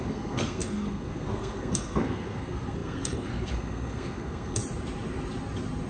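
Nail clipper snipping toenails: four sharp clicks, a little over a second apart.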